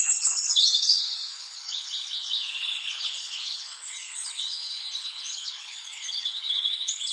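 A chorus of songbirds chirping and calling over one another, many short high whistled notes and trills overlapping throughout.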